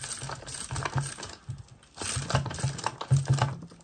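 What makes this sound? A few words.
water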